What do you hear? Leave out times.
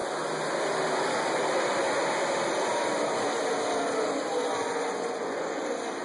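A pack of NASCAR Cup stock cars running past at speed, their V8 engines blending into one loud, continuous drone.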